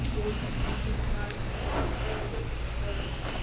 TaoMi Li., 青蛙阿婆民宿 埔里鎮 - In Bed and Breakfasts
Frog calls, In Bed and Breakfasts